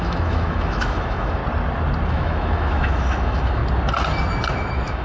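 Low steady outdoor rumble, with a sharp click at the start and two sharper knocks a little after three and a half seconds in, half a second apart.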